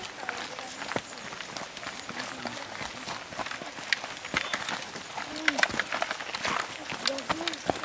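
Many irregular footsteps scuffing and crunching on a loose, dry dirt and gravel slope as a group walks downhill, with scattered voices.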